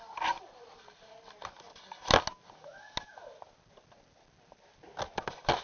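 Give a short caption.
Handling noise of a handheld camera being moved about and set against a laptop: scattered knocks and clicks.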